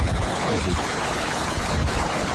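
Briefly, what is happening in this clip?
Steady rush of a waterfall and stream.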